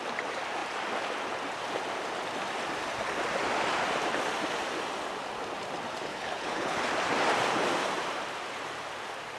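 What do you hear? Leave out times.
Small waves breaking and washing up a sandy beach as the tide comes in.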